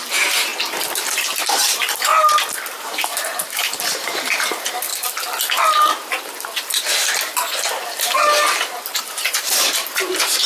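Close-up eating sounds during a chicken curry and rice meal: many small clicks and knocks of chewing and plates. A short animal call sounds about four times, a few seconds apart.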